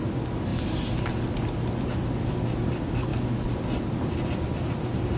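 Pen scratching on paper as notes are written: soft, irregular strokes over a steady low room hum.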